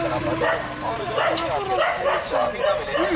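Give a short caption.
A young child's high voice making short wordless calls that slide up and down in pitch, yelping rather than speaking.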